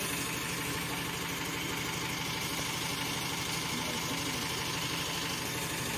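PAZ 320414-05 bus's diesel engine idling steadily with a low, even hum while the bus stands with its door open.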